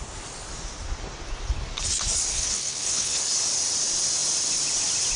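Aerosol spray can hissing in one long, steady spray onto a sickle bar mower's cutter bar during cleaning, starting a little over one and a half seconds in. Low wind rumble on the microphone before it.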